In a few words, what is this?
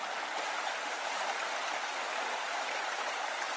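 running water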